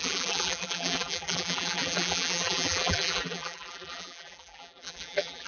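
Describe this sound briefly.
Cellophane-wrapped trading card packs crinkling as they are handled and stacked, with sharp clicks and light taps as packs are set down.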